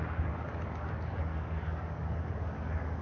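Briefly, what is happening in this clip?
Steady low outdoor rumble with the faint drone of a distant electric RC model airplane's propeller.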